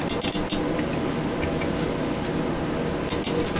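Computer keyboard keys tapped in two short clusters: a few quick taps about half a second in and two more near the end.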